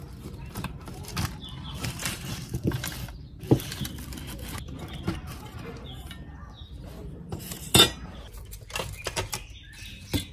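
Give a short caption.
Plastic and metal parts of a cassette stereo unit clicking, rattling and scraping as the unit is taken apart by hand.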